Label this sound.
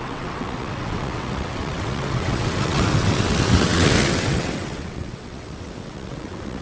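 waterfall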